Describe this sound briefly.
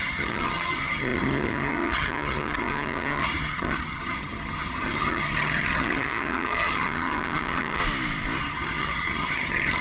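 Motocross bike engine heard on board at close range, revving up and falling back again and again as the rider accelerates out of turns and shifts gear.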